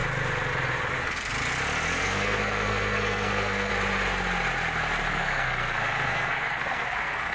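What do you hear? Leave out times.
Massey Ferguson 5245 DI tractor's three-cylinder diesel engine idling.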